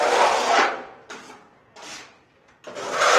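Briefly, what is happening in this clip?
Sandpaper rubbing down dried wall putty on a plastered wall.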